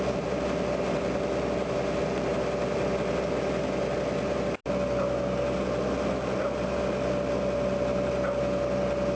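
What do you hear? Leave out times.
Engine of the Caterpillar lifting machine running steadily while it holds a bucket with two workers and a hoisted wind-turbine nacelle.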